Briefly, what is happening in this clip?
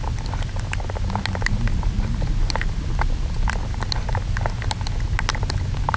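Raindrops tapping irregularly on the camera, scattered light ticks over a low steady background rumble.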